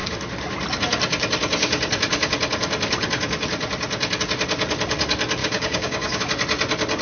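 Coffee vending machine running during a rinse cycle, its internal mechanism making a steady, rapid, even pulsing several times a second.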